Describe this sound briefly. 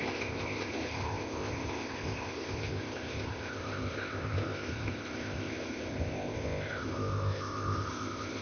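Rice combine harvester running steadily while it cuts and threshes ripe rice, a continuous mechanical drone with a low, evenly pulsing throb.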